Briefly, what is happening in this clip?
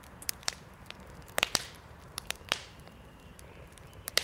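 Wood fire crackling, with irregular sharp pops, a few of them loud, over a low steady rumble. Now and then a faint short bird chirp.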